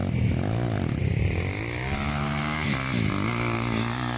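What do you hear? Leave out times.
Trail motorcycle engines revving hard and repeatedly, pitch climbing and dropping as the bikes labour up a steep slope.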